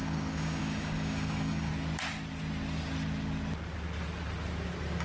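A single sharp knock of a large knife chopping into a green coconut, about two seconds in, over a steady low hum that changes pitch near the end.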